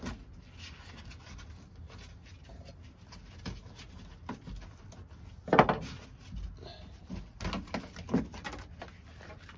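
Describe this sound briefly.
Screwdriver scraping and chipping old tar-like coating and surface rust off the bare steel floor pan of a 1972 Toyota Celica.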